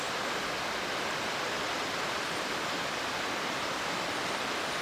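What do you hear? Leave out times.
The East Lyn, a rocky river, flowing steadily over and around boulders: an even, unbroken rush of water.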